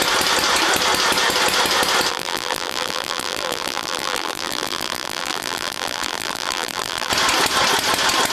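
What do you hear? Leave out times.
Newly rebuilt Briggs & Stratton engine on a garden tractor running steadily just after start-up, an even, rapid firing beat; the owner says it still needs a little adjusting.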